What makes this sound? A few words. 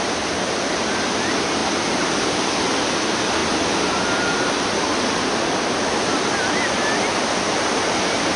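stream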